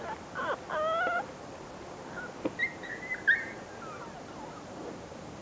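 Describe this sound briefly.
Forty-day-old beagle puppies whimpering and yipping while they play-fight. Short, high cries come in several groups, some gliding down and back up.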